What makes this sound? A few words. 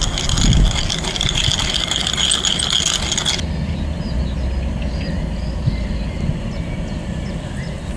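pepper mill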